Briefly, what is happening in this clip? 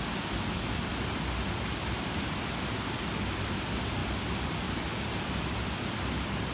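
Water pouring down the many tiers of a large terraced concrete waterfall fountain into the pool below. It makes a steady, even rush with no breaks.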